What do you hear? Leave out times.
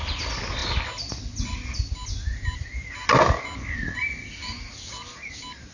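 Outdoor ambience of birds singing.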